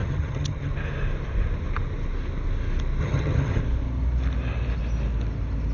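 Steady low rumble and hiss of wind on the microphone outdoors, the rumble swelling near the end, with a few faint clicks.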